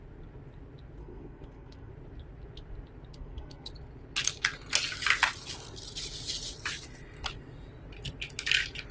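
Small plastic component bags crinkling as they are rummaged through, in a dense stretch starting about halfway in and again briefly near the end. Before that, faint light clicks of small parts being handled.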